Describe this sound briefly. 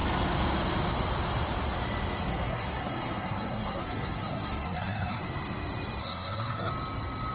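Transport for Wales Class 231 Stadler FLIRT diesel-electric multiple unit pulling out of the station and running away along the track.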